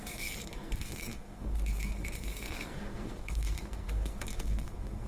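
Diamond painting drills sliding out of the spout of a tipped 3D-printed plastic tray in short rushes, then scattered clicks as single drills drop, with dull bumps as the tray is knocked to keep them flowing.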